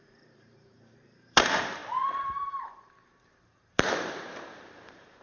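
Two loud firecracker bangs about two and a half seconds apart, each dying away over a second or so.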